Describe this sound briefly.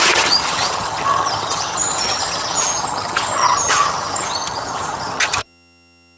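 Outdoor ambience of faint birds chirping, with scattered rustles and small clicks from someone moving in dry leaf litter beside a camera tripod.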